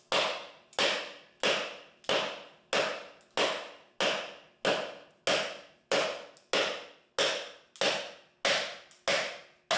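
A heat-treated 5160 steel knife blade chopping into a pine 2x4, about sixteen evenly spaced strikes at roughly one and a half a second. Each is a sharp crack that fades over about half a second.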